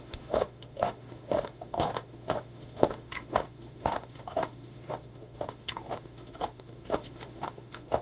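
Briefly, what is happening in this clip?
Close-up chewing of crisp raw candlestick whelk (sashimi).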